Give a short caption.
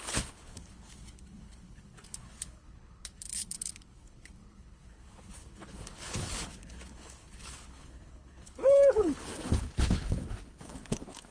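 A cardboard shipping box being opened and unpacked by hand: tape and flaps pulled, paper packing rustled and torn, with scattered handling clicks and knocks.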